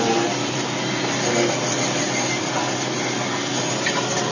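Belt-driven buffing wheel spinning steadily while a steel AK receiver is pressed against it, a continuous rubbing whirr of metal being polished.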